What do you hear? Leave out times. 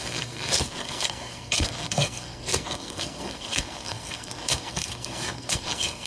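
Shovel digging a planting hole.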